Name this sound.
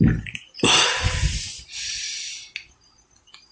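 breathing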